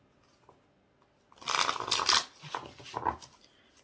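A deck of tarot cards shuffled by hand: quiet at first, then a dense flurry of card-on-card rustling about one and a half seconds in, followed by two shorter bursts.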